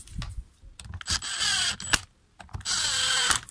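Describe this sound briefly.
Cordless drill-driver running, three short runs driving in the screws of a chainsaw's recoil starter cover. Before the runs come clicks and knocks of the plastic cover being fitted.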